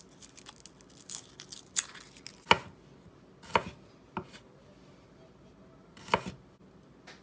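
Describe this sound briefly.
A garlic clove's papery skin being peeled off by hand: soft crackling and tearing, with several sharp knocks on a wooden cutting board.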